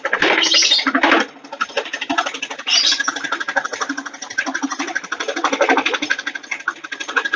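Scroll saw cutting a wooden board along a paper pattern: a fast, even rattle from the up-and-down blade, louder for a moment about half a second in and again near the end.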